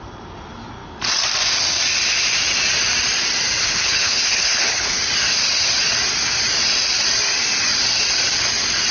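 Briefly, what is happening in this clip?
Coil gun hissing as it sprays foaming cleaner onto a dirty air-conditioner condenser coil.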